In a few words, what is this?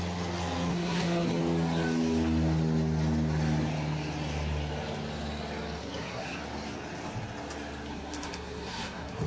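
vehicle engine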